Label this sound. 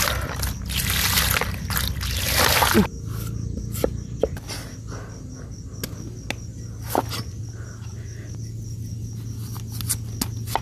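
water, cleaver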